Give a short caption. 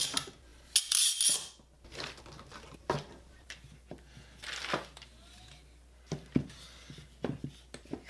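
Hardwood offcuts and trigger clamps handled on a bench while pieces are glued up and clamped: a run of sharp clicks, knocks and clatter.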